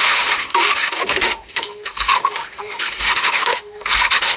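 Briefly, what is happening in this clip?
A wooden spoon stirring fruit juice in an aluminium saucepan: liquid sloshing and the spoon scraping against the metal in repeated strokes, mixing in added sugar.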